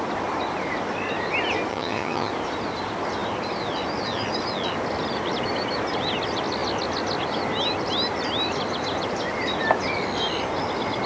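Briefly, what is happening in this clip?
Small birds singing almost continuously over a faint outdoor hum.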